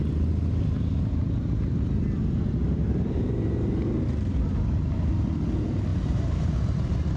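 Motorcycle engines running with a steady deep rumble.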